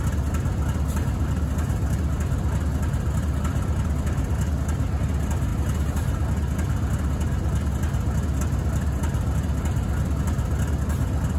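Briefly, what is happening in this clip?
GE ES44AC locomotive's GEVO-12 V-12 diesel idling: a steady low drone that holds an even speed throughout.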